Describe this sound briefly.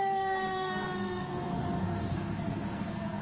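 Fire engine siren wailing as the engine approaches.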